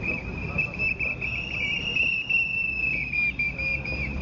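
A whistle blown without a break: one high-pitched held tone that wavers, and in the last second or so breaks into quick pulses, about five a second.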